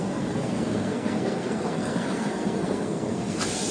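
Steady low rumble of a car idling in slow traffic, heard from inside the cabin, with a brief hiss near the end.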